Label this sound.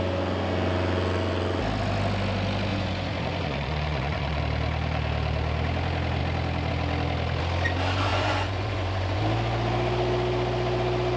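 forklift engine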